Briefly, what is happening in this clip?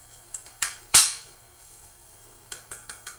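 Sharp clicks and light taps from a small spice jar of cloves being handled and shaken out over a mixing bowl.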